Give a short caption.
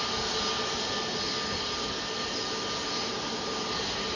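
Jet engines of Airbus A320 airliners: a steady rush with a constant whine over it.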